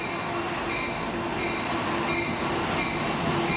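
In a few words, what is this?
train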